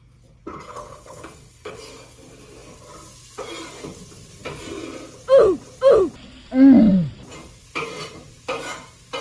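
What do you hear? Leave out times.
Chopped onions scraped off a cutting board with a knife into a hot Dutch oven: scattered scrapes and knocks with a few short squeaks.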